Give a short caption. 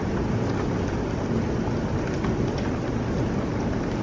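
Heavy rain pouring down steadily, a dense even rush with a few faint ticks scattered through it.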